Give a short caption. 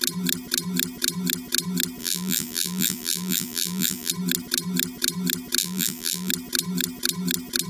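Timer ticking.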